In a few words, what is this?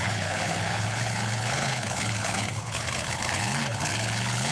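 monster truck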